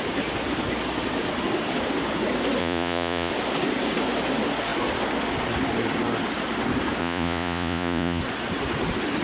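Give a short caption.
Miniature railway train on the move: a steady rumble and clatter of the carriage wheels on the rails.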